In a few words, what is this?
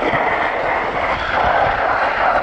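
wind noise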